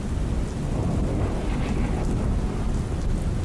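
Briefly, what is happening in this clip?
Pouring rain falling steadily.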